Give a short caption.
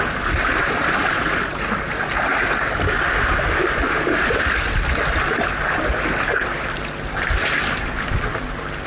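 Water splashing and sloshing as African elephants, calves among them, wade into a waterhole, a steady wash of water with irregular splashes on top.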